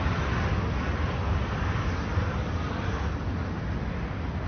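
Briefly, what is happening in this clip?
An airplane passing overhead.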